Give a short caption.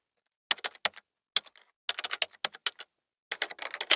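Typing on a low-profile computer keyboard: quick runs of key clicks in bursts, broken by short pauses.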